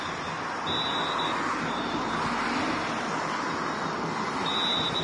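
Motor scooter engine running as it rides up the street, over a steady haze of street noise, with short high-pitched tones sounding several times.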